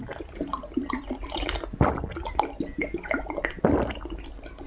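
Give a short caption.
Close-up slurping of a green drink sipped from a bird-shaped glass cup.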